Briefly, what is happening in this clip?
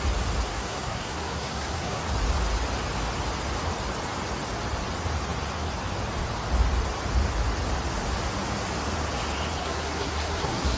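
Snowstorm wind blowing in a steady rush, with gusts buffeting the microphone in low rumbles.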